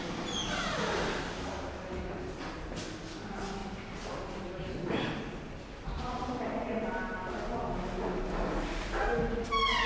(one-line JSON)
{"title": "train station, Maribor - toilet doors, the gents", "date": "2014-06-20 19:19:00", "description": "public toilet ambience", "latitude": "46.56", "longitude": "15.66", "altitude": "271", "timezone": "Europe/Ljubljana"}